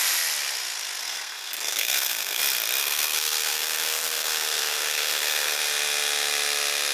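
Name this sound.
rotary hammer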